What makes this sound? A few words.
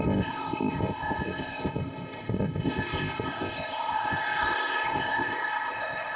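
train horn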